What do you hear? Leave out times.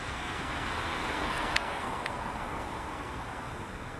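A road vehicle passing by.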